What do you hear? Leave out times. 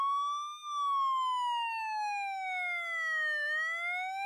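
Police siren wailing.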